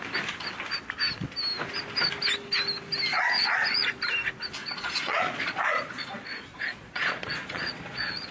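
Belgian Malinois puppy whimpering and yipping as it climbs an aluminium ladder, with two louder cries partway through and scattered light clicks.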